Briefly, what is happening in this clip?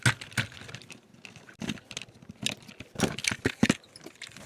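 Clicks from handling a plastic Trackmaster toy engine.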